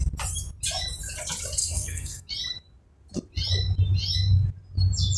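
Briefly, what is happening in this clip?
A bird chirping repeatedly.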